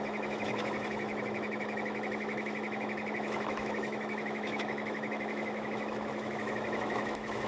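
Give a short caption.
Car cabin noise while driving at steady speed on a snow-covered road: an even engine drone that holds one pitch, under tyre and road noise, with scattered faint clicks.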